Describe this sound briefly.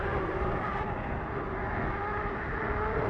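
Bafang BBSHD mid-drive e-bike motor running under power, fitted with a steel gear in place of the nylon one: a steady whine whose pitch drifts a little with speed. It sits over a low rumble of fat tires on the road and wind on the microphone.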